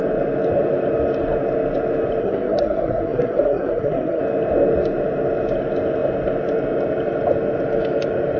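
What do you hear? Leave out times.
Underwater ambience of the sea in the shallows: a steady low hum with scattered faint clicks and ticks.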